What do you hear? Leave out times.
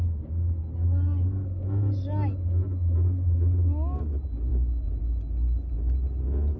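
Car engine revved up and down repeatedly while the car sits stuck in mud.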